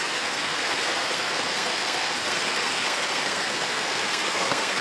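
Rain falling steadily onto a flooded street, a constant even hiss of water.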